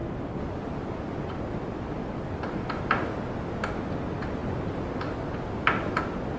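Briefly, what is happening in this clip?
Hands patting a ball of arepa corn dough flat between the palms.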